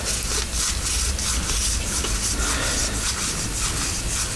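Yu-Gi-Oh trading cards being handled and sorted: quiet, quick papery rubs as the cards slide against one another, a few a second.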